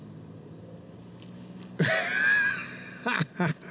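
A man's loud, wordless cry of dismay about two seconds in, followed by a few short vocal bursts, as his par putt misses the hole.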